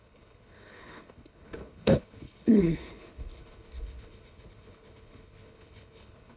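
Phone handling and clothing rubbing as a shirt is pulled up: a sharp knock about one and a half seconds in, then a short vocal sound falling in pitch, and faint rustles after it.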